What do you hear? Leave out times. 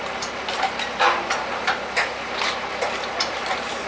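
Irregular metallic clicks and knocks from a walk-behind electric pallet stacker being worked into place by its tiller handle inside a truck's cargo body.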